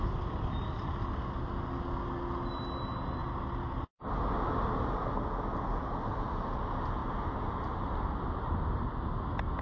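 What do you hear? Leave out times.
Steady riding noise from a bicycle moving through city streets: rushing wind on the microphone and tyre hiss on wet pavement.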